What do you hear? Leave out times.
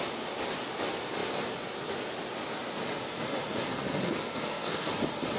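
Flash flood surging down a wadi: a wall of muddy brown floodwater rushing past close by, a steady, loud rush of water.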